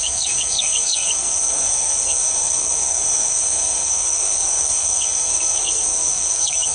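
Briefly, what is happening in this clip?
Insects, likely crickets, chirring in a steady high-pitched drone.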